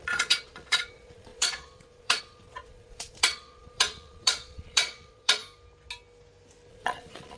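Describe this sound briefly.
Stainless steel parts clinking and knocking together as they are handled and fitted.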